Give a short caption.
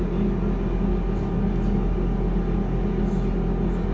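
Electric mountain train running steadily, heard from inside the carriage.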